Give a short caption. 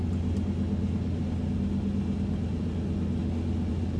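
Steady drone of a car cruising at highway speed, heard inside the cabin: a constant low rumble of engine and tyres with no change in speed or pitch.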